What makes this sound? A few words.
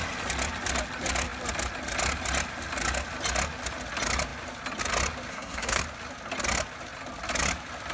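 diesel engine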